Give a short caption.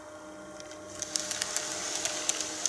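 KATO N-gauge Tobu 50070-series model train rolling along the track.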